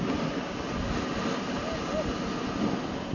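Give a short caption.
Dog sled gliding over glacier snow, its runners hissing steadily, with wind on the microphone.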